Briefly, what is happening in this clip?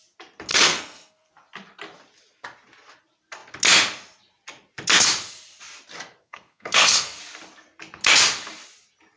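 Pneumatic pin nailer driving pins through cedrinho ceiling boards into a wooden frame.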